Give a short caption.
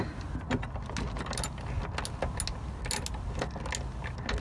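Irregular metallic clicks and clinks of a socket wrench and extension working on the wiper motor mounting bolts.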